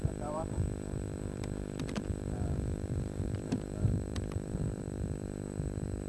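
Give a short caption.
An engine running with a steady, even hum throughout.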